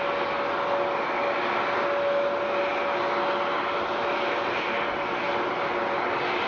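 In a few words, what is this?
aircraft engine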